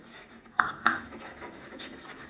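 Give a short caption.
Chalk writing on a blackboard: soft scratching strokes with a few sharper taps.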